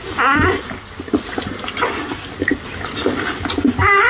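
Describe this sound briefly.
Newborn puppies squeaking and whining while they nurse: several short wavering squeaks with small suckling clicks between them.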